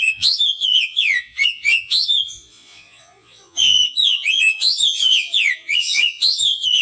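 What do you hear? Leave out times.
Oriental magpie-robin (kacer) singing.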